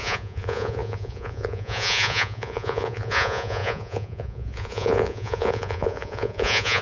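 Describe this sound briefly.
Hand crushing and raking through compacted chunks of blue Ajax and Tydbol cleaning powder.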